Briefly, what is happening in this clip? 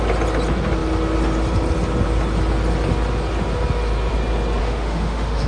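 Kato CL35 compact track loader's diesel engine running steadily under load with a steady whine as the machine tracks across loose dirt and gravel, grading the pad.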